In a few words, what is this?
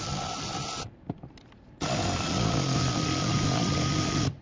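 power ratchet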